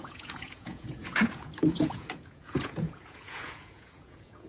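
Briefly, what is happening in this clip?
A fishing net being hauled and handled over the side of a small outrigger boat: rustling net, water dripping and sloshing, and scattered sharp knocks against the boat.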